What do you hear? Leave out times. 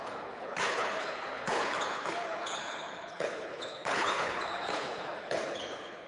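Paddleball rally.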